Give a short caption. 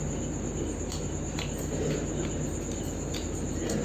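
Crickets chirping steadily, a continuous high trill, with scattered light clicks and taps from eating by hand off steel plates.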